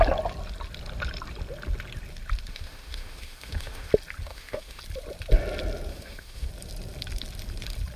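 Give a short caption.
Scuba diver breathing through a regulator underwater.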